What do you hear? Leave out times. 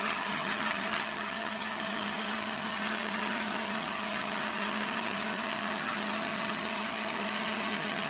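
Super Asia BL-9200 stand blender running steadily as it blends mangoes, milk and ice into a shake.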